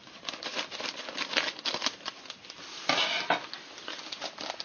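Clear plastic bag crinkling as it is handled, a run of light crackles with a denser rustle about three seconds in.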